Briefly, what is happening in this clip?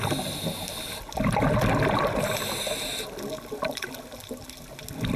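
Scuba diver breathing through a regulator underwater.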